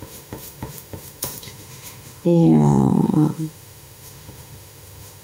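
Colouring pencil rubbed on paper in short, quick strokes: a faint, rapid scratching as a drawing is coloured in.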